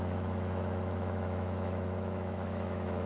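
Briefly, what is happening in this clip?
Heavy construction machine's diesel engine running steadily under load, a deep hum with a constant drone above it.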